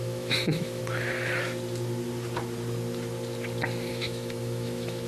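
Steady low electrical hum with a few soft, short clicks and taps, the clearest under a second in and another near four seconds in.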